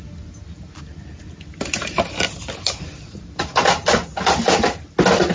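Handling noise close to the microphone: a run of quick clicks, taps and rubbing strokes starting about one and a half seconds in, growing louder and busier toward the end, then stopping suddenly.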